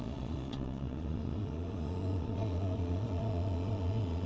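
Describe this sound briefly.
Doosan DX180 excavator's diesel engine running steadily, heard from inside the cab, with whines that shift in pitch as the boom and bucket work the dirt pile.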